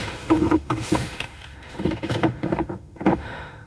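Hands handling the inside of a car's glove box: a series of irregular light plastic clicks and knocks, with a short rustle about a second in.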